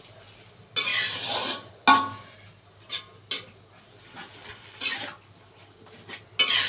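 Metal spatula scraping and clanking against a wok as spinach and carrots are stir-fried, in about seven irregular strokes, a few with a short metallic ring.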